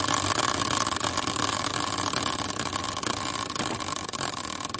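Team-logo prize wheel spinning in its caster bracket, its pointer clicking against it in a rapid, dense rattle that gradually gets quieter as the wheel slows.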